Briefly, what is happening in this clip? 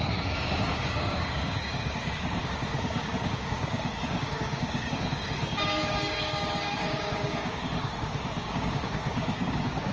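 Indian Railways diesel locomotive passing close by at the head of an express passenger train, its engine and the coaches' wheels making a steady rumble with rattling over the rail joints.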